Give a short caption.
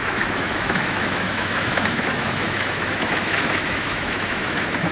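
Broken river ice and slush grinding and rustling against a vessel's hull as it pushes slowly through the ice, a steady crunching hiss with an occasional sharp crack.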